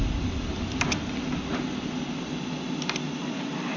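Steady low rumble of wind on the microphone, with a few light clicks and taps of a speed square and pencil against 2x4 wall plates as the stud layout is marked: a pair about a second in and a short cluster about three seconds in.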